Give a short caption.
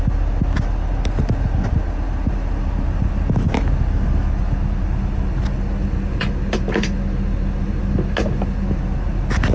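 Idling three-cylinder engine of a 1994 Honda Acty mini truck, a steady low hum heard from inside the cab.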